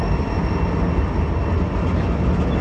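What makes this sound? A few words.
freight train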